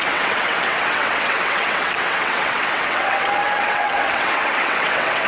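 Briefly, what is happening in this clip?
Concert hall audience applauding steadily, a dense even clapping that holds at the same level throughout.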